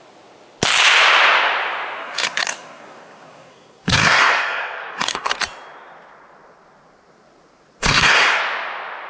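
Three shots from a Henry H001 .22 rimfire lever-action rifle, about three to four seconds apart, each echoing away over a couple of seconds. Each shot is followed by a quick two or three metallic clicks as the lever is worked to chamber the next round.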